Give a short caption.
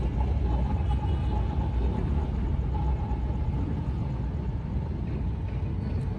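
Elevated metro train passing overhead: a steady low rumble.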